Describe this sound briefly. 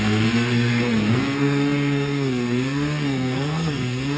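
Yamaha WaveBlaster 701 jet ski's two-stroke twin engine running at speed.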